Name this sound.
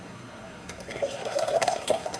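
beer pouring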